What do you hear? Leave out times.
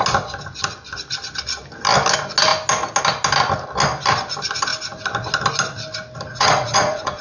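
A spice-and-sauce marinade paste being stirred and worked in a glass bowl: rapid scraping and rubbing strokes against the glass, in runs broken by short pauses.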